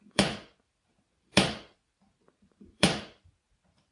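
Wall light switch clicking three times as a cat flips it with its paw, each a sharp click with a short ring-out, a little over a second apart.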